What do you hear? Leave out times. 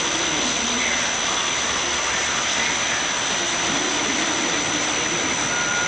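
Acasi GI3100 pressure gravity filler filling plastic jugs: a steady rushing noise of liquid running through the nozzles into the jugs, with a thin steady high whine throughout.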